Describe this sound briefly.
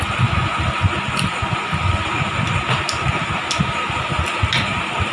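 Muri chanachur (puffed rice with savoury mix) being picked by hand from a steel bowl and chewed, with irregular soft thuds and a few sharp light clicks, over a steady hum.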